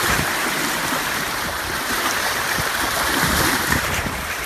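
Steady wash of surf on the beach, with wind buffeting the microphone in uneven low gusts.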